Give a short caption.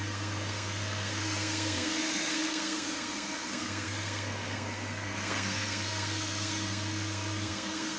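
Rotary single-disc floor scrubber running steadily as its brush scrubs a foam-soaked carpet, a constant motor hum.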